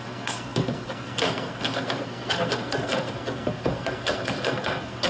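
Sharp wood chisel scraping paint off hardwood door trim: a string of short, irregular scrapes and clicks as the blade catches and lifts flakes of paint.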